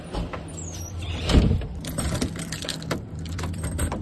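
Keys jangling on a ring and clicking in a door-knob lock as the door is locked, with a louder knock about one and a half seconds in, over a steady low hum.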